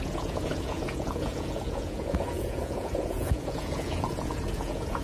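Liquid boiling hard in an aluminium cooking pot: a steady bubbling with scattered small pops.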